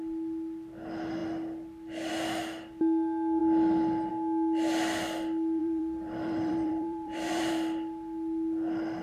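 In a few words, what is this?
breathing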